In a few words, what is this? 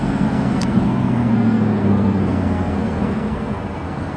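car engines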